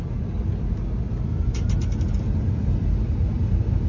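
Steady low rumble of Boeing 747 flight-deck noise as the thrust levers are advanced to accelerate past the flap limit speed. About two seconds in comes a quick run of about eight light clicks.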